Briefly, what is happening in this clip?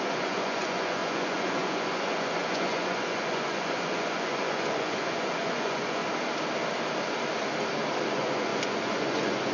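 Steady road and engine noise inside the cabin of a moving car.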